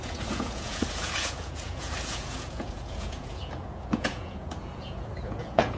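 Plastic bag crinkling as it is pulled off a hard plastic stove carrying case, followed by a couple of sharp clicks as the case is handled.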